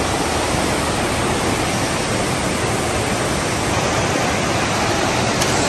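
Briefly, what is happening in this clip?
Steady rushing water, an even hiss that holds at one level throughout.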